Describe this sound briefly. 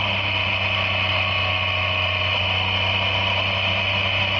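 Yamaha MT-09's three-cylinder engine running under way, its note rising and falling several times with short dips that fit gear changes, over a steady rush of wind and road noise.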